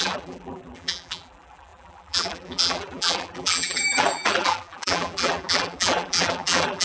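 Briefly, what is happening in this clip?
Hammer tapping the back of a wrench fitted to a stuck, gunked-up bolt on a 42RH/A500 automatic transmission case.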